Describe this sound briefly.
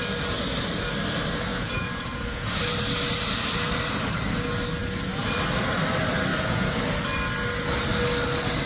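Frisco 1630, a 2-10-0 Decapod steam locomotive, hissing steam loudly and steadily.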